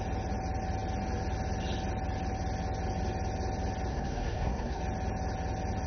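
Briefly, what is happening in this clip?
Airbrush compressor with air tank running steadily, a constant motor hum with hiss, while air and thinners are sprayed from an airbrush into a cleaning pot to flush it out.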